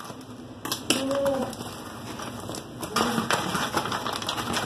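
Plastic packaging and a foam wrap crinkling and rustling as they are cut open with scissors and unwrapped by hand, with a sharp click about a second in.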